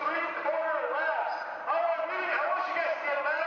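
Spectators' voices: several people talking over one another close by, with no clear words.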